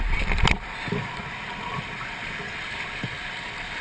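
Steady rush of river water around a kayak in moving current, with one sharp knock just under a second in.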